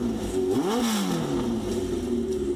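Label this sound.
tractor engine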